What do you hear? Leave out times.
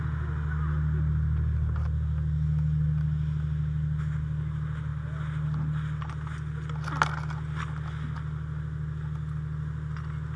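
Fire engine's diesel running steadily with a low drone, under scattered metallic clicks and scrapes from hydrant and hose gear being handled.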